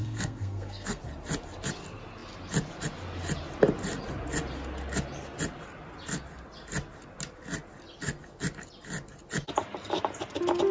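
Felting needle pen stabbing wool roving into a felting mat: repeated soft clicks, a few a second, at an uneven pace.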